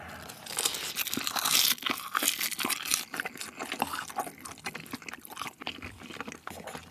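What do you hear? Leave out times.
Close-miked eating sounds: chewing and wet mouth noises from mouthfuls of rice mixed with soy-sauce-marinated raw crab, with a wooden spoon scooping in a ceramic bowl.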